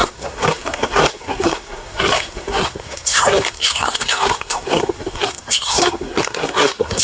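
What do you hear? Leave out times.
A person biting and chewing packed, snow-like white ice close to the microphone.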